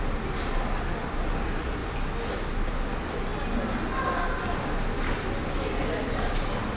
臺北市立聯合醫院仁愛院區, Da’an Dist., Taipei City - In hospital
In hospital, Front payment counter